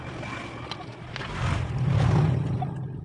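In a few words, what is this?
vehicle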